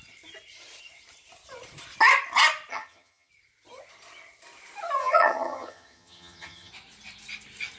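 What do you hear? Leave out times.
Yorkshire terriers barking in short, scattered bursts.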